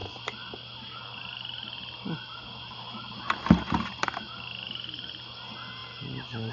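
A chorus of short, rapidly repeated animal calls, heard by the tagger as croaking frogs, over a steady high hum. A quick cluster of sharp clicks and knocks comes about halfway through and is the loudest sound.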